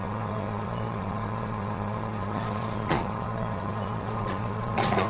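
Steady low hum of room tone, with a couple of brief faint clicks or rustles about two and a half seconds in and near the end.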